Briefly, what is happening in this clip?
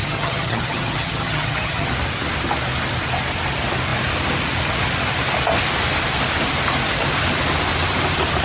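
Steady rain falling as an even hiss, with scattered louder drops ticking close by.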